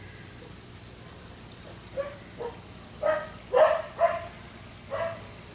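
Steady hiss of water draining out of a concrete fish tank, with a dog giving several short barks from about one and a half seconds in.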